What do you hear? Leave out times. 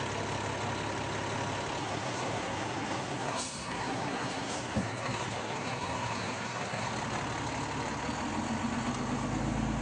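Fire engine's diesel engine running steadily close by, a loud even drone.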